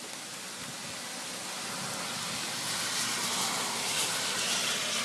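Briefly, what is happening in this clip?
Steady rain falling during a thunderstorm.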